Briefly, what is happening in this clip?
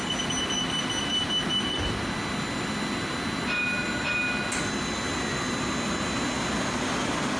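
A CAF Urbos tram stands at the platform with the steady hum of its equipment.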